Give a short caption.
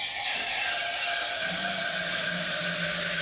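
Liquid nitrogen being poured into a container, hissing as it boils off against the warm vessel.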